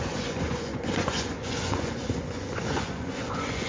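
Rustling with a few sharp clicks and knocks from items being rummaged through in a duffel bag, over a faint steady room hum.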